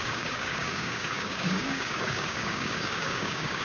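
Steady, even outdoor background hiss, with a brief faint hum of a voice about one and a half seconds in.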